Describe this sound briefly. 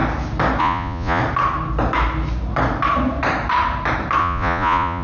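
Table tennis rally.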